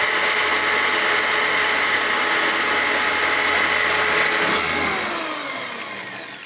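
Electric drill running at full speed while drilling a hole through the car's firewall. About four and a half seconds in it is released and spins down, its pitch falling.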